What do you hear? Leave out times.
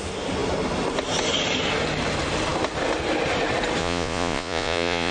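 A BDŽ Siemens Desiro diesel multiple unit passes close by at low speed. Its engine runs under a steady rumble from the wheels, with a few clicks as the wheels cross rail joints.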